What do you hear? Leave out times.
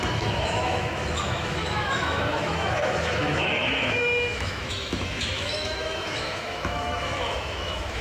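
A basketball being dribbled and bounced on a hardwood court in a large indoor gym. Raised voices call out over it in several loud bursts.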